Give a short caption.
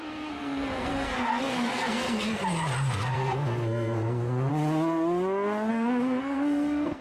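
Rally car engine held at high revs.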